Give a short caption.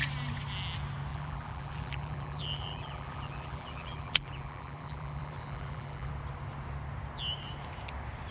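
Insects trilling in one steady, unbroken high drone, over a steady low hum. A few short bird chirps come and go.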